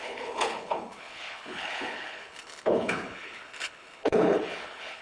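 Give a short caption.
Metal door of a small electric heat-treating oven being swung shut and latched: a few light metal clicks and clunks.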